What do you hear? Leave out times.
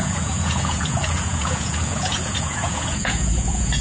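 Forest insects ringing steadily in a continuous high, metallic-sounding drone, like iron striking iron, with scattered faint clicks and crackles.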